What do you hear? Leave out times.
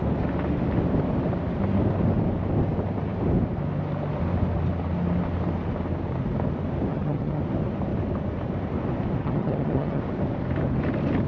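A vehicle driving along a gravel dirt road: steady engine hum and tyre rumble on the gravel, with wind buffeting the microphone.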